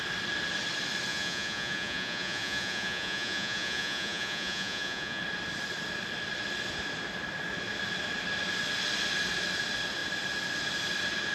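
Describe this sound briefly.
Mitsubishi F-2 fighter's F110 turbofan jet engine running on the ground with a steady high whine over a rushing hiss.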